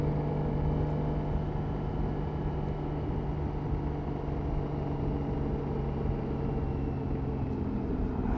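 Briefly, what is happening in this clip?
BMW K 1600 GT's inline-six engine running under way at steady riding speed.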